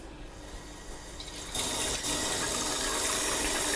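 Kitchen tap turned on about one and a half seconds in, then running steadily into a sink.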